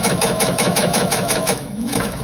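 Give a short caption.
Domestic electric sewing machine stitching binding onto a quilted potholder.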